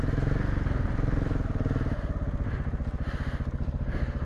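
KTM 690 single-cylinder motorcycle engine running steadily as the bike rides up a loose gravel track, with the tyres crunching over the stones.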